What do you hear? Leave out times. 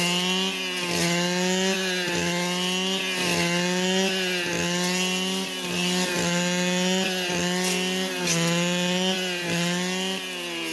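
Small two-stroke engine of a handheld power tool running at high revs, its pitch wavering under load as it cuts.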